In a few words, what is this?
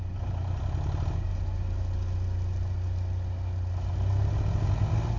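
sugarcane harvester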